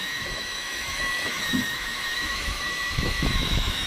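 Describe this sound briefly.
Electric fishing reel's motor winding in line with a fish on, a steady high-pitched whine that wavers slightly in pitch.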